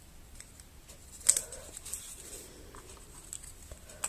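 Cardstock paper being handled: faint rustling and small taps as paper leaves are slipped in between paper flowers on a wreath, with one sharper crackle of paper about one and a half seconds in.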